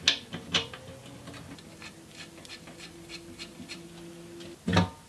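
Metal bolts and washers clicking and clinking as they are handled and fitted by hand into the flange of a sheet-metal oil pan on an engine block. The clicks come irregularly, with a louder knock near the end.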